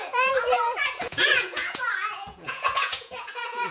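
Young children squealing and chattering excitedly, with scattered sharp pops and crackles of bubble wrap being stepped on.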